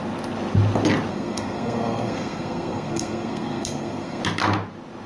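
A handful of sharp clicks and light taps from fingers handling the stripped end of a network cable as its twisted pairs are worked loose, over a low steady hiss that drops away near the end.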